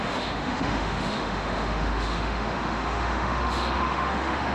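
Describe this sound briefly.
Steady wash of surf from waves breaking along the beach, with a bird giving short high chirps over and over.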